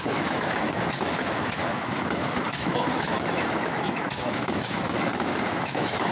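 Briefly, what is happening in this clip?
Handheld Roman candle firing: a continuous loud fizzing hiss from the burning tube with sharp pops and crackles.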